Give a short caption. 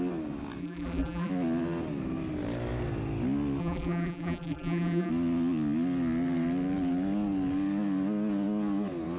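Yamaha motocross bike's engine under hard riding, revving up and dropping back over and over as the rider works the throttle and shifts gears.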